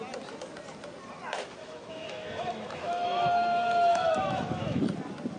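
One sharp crack of a pitched baseball arriving at the plate, about one and a half seconds in, followed by a long drawn-out shout from a spectator that holds one pitch and falls away at the end, over a steady ballpark murmur.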